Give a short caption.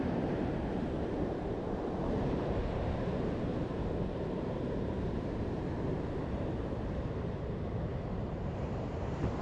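Ocean surf breaking and washing onto the shore, a steady wash that swells now and then, with wind buffeting the microphone.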